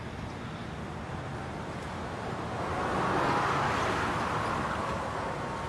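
A car passing on a street at night, its tyre and engine noise swelling to a peak about three and a half seconds in and then fading, over a steady traffic hum.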